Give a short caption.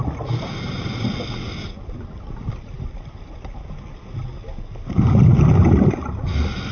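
Scuba diver breathing underwater through a regulator.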